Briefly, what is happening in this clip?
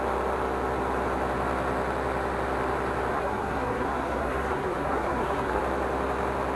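Paramotor engine and propeller running steadily at cruise throttle.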